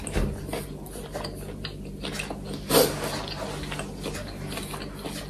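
A person biting into a piece of bread and chewing it close to the microphone, with many small wet mouth clicks. A slightly louder mouth sound comes about two and a half seconds in.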